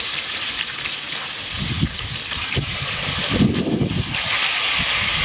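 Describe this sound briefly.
Fish steaks frying in hot oil in a wok.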